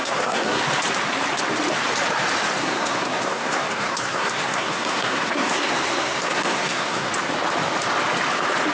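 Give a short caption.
Small fire of dry twigs crackling, with many sharp pops over a steady outdoor hiss.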